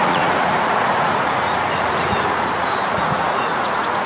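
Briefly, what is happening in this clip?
Outdoor ambience.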